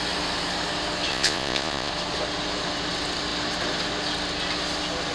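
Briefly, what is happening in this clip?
Steady droning hum of airport apron machinery.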